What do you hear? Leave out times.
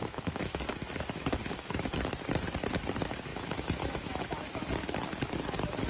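Steady rain falling on leaves and undergrowth, with dense, irregular taps of individual drops.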